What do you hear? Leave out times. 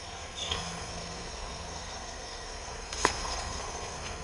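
Tropical forest birds calling at dawn.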